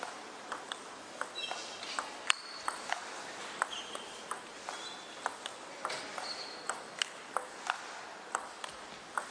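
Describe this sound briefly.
Table tennis ball clicking back and forth between rubber bats and the table in rallies, with a few short squeaks from the players' shoes on the court floor.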